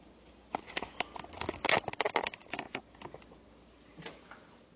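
A spoon tapping and scraping against the metal inner pot of an electric pressure cooker while cooked quinoa is stirred and scooped, a quick run of clicks and scrapes followed by two single taps near the end.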